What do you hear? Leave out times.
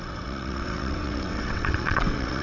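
150 cc motorcycle engine heard from the rider's seat, its pitch rising and falling several times as it accelerates and changes gear on a climb, with wind on the microphone and occasional sharp knocks.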